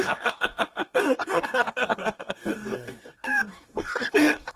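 Several people laughing over a voice chat, in short, choppy bursts of laughter.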